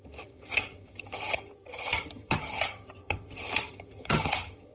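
About a dozen irregular plastic clacks and taps from a hand-held pet hair remover roller being handled and turned over.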